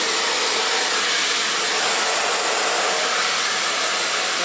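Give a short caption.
Hair dryer fitted with a diffuser blowing steadily on curly hair, its level swelling and dipping slightly as it is moved around the head.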